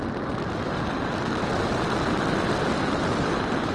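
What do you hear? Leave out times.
AXN Floater Jet's electric pusher motor whining.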